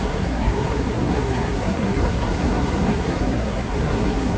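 Steady low rumble of road and engine noise heard from inside a car driving along a highway.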